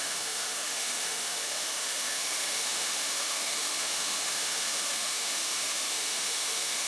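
Handheld hair dryer running steadily, blowing air onto a dog's coat: an even, unbroken rush of air.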